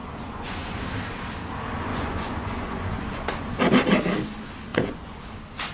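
Serrated bread knife sawing through the crusted edge of a layered sandwich: a steady rasp for a couple of seconds, then a few shorter strokes and a couple of light clicks.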